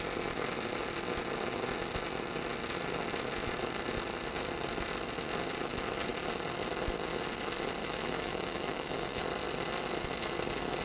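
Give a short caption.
MAG (gas-shielded MIG) welding arc from an EWM Picomig 305 Puls, set to about 131 amps, running a bead along a vertical joint between 5 mm steel plates: a steady, unbroken sizzling crackle of the short arc.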